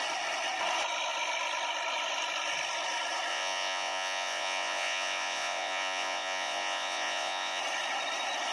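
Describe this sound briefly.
A steady, buzzy, engine-like drone with a rattle for a toy tractor. It is high-pitched with no deep rumble and barely changes.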